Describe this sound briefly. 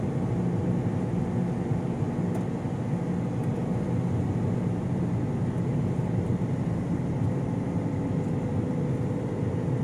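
Steady road and engine noise of a moving car, heard from inside the cabin, with no change in pace.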